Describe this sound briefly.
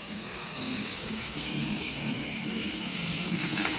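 A steady, loud hissing jet sprayed into a perforated stainless-steel cone, with a low hum running under it.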